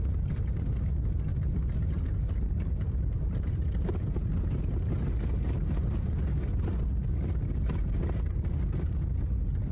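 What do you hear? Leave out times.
Vehicle driving along an unpaved dirt track, heard from inside the cab: a loud, steady low rumble of engine and tyres on the rough surface.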